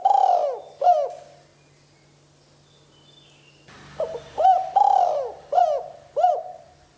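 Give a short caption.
Spotted dove cooing: three phrases of several short, arching coos each.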